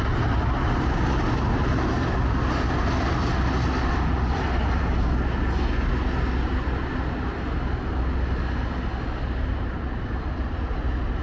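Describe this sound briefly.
City street traffic: motor vehicles running past in a continuous low rumble.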